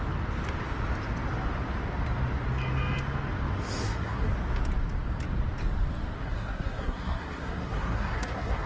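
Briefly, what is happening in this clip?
Steady road-traffic noise and wind rumble heard from a bicycle as it rides through city streets, with a few brief high-pitched tones standing out.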